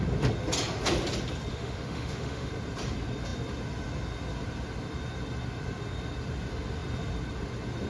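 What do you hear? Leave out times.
Bowling alley background: a steady rumble from other lanes.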